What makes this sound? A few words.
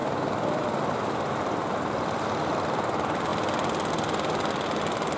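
boat engine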